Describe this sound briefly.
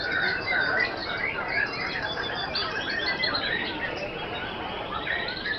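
Many caged songbirds singing at once: a dense, overlapping chorus of chirps, trills and whistles that never stops.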